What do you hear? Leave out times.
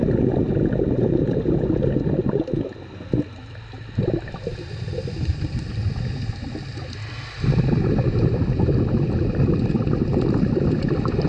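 Scuba diver breathing through a regulator underwater: a high hiss on each inhale.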